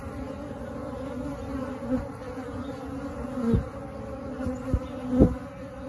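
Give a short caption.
Honeybee swarm nesting in a brick wall cavity, a steady buzzing hum of many bees in flight. Several brief, louder buzzes and knocks come close to the microphone.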